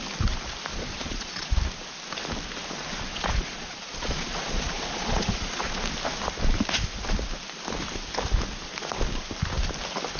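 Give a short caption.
Footsteps through wet fallen leaves on a forest trail.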